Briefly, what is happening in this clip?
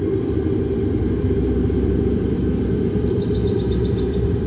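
Loud, steady low rumbling drone of a horror-film sound bed.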